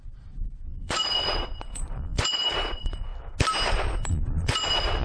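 Hi-Point .45 ACP pistol firing five shots about a second apart, each followed by the ring of a steel plate target being hit.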